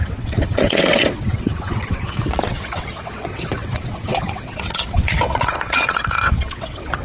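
Hands handling a wet clear plastic toy egg and a die-cast toy car: a rustling scrape about a second in, then scattered clicks and a quick run of rattling plastic and metal clicks near the end.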